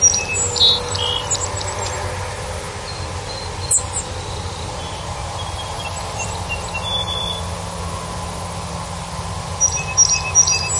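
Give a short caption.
Birds chirping with short, high, scattered calls over a faint steady hiss.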